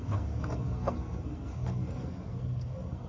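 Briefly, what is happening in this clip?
Light metallic clicks and clinks of brake-pad shims and retaining clips being handled and fitted onto new disc brake pads, scattered irregularly, over a steady low background rumble.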